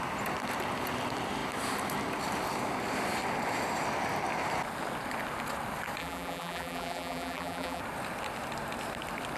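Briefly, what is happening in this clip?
Steady rushing noise of floodwater running over a road, mixed with wind on the microphone.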